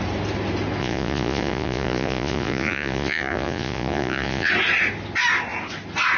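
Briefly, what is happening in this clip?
American Bully puppies yelping.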